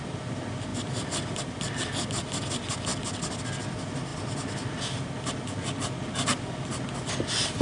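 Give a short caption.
Graphite pencil sketching on sketchbook paper: faint, quick scratchy strokes, many in a row with short pauses between them.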